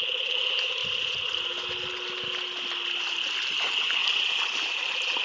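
Feet and cattle hooves splashing and sloshing through shallow floodwater, over a steady high-pitched chorus in the background.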